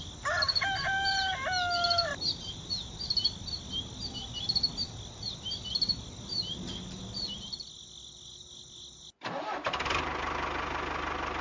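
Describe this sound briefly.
Insects chirping steadily.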